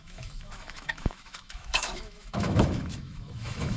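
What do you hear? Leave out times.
A few irregular knocks and thuds.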